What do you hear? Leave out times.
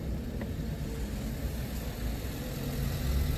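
A car driving along a street: a steady low engine and road rumble.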